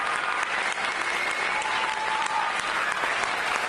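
Audience applauding steadily, a dense clatter of many hands clapping after a saxophone solo.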